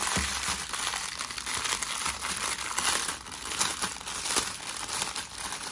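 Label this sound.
plastic bag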